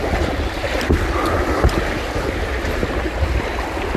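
Stream water running steadily, with two light knocks about one and one and a half seconds in.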